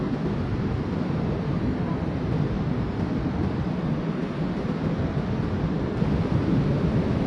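Waterfall pouring over rock ledges into a pool: a loud, steady rushing of water.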